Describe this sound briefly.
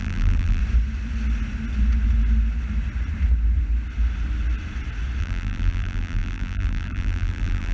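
Car driving along a narrow lane: engine running with a heavy low rumble and a steady engine note.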